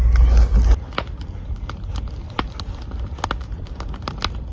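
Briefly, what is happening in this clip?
Wood campfire crackling.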